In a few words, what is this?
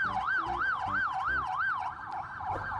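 siren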